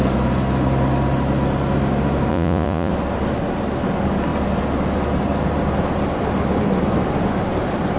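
Car cabin noise while driving: a steady engine hum under the hiss of tyres on a wet road. The engine note shifts about two and a half seconds in.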